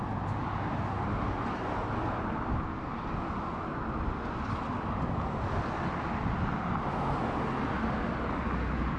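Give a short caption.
Traffic on a city street: cars passing one after another, their tyre and engine noise swelling and fading over a steady roadway hum.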